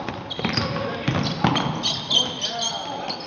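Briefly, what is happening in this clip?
Live basketball game sound on a hardwood gym floor.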